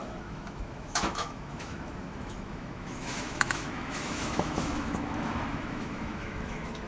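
Metal tongs clicking against a stainless steel bowl: a few light, separate clinks as pieces of stewed beef are set onto the salad.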